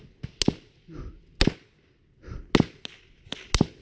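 Small-arms gunfire: about eight sharp, irregularly spaced shots, some in quick pairs, cracking close by during a firefight.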